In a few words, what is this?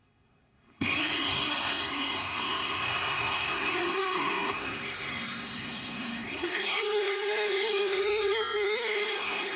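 power tool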